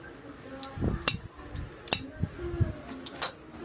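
Hand-held metal clutch holding tool and toothed clutch plate being handled on a concrete floor: a few sharp metal clicks and clinks with dull knocks in between.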